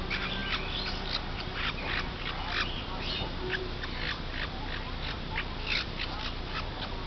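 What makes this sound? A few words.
parrot chick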